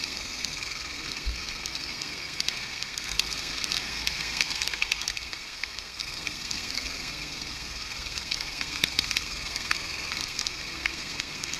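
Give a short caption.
Go-kart lapping a wet track, heard from its onboard camera: a steady hiss full of sharp crackles from water and spray hitting the camera housing. Under it, the kart's engine is faint and muffled, its pitch slowly rising and falling with the throttle through the corners.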